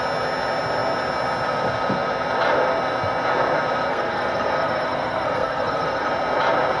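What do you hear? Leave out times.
Steady whirring of a Lionel Alaska Jet Snow Blower's fan blowing fog over the layout.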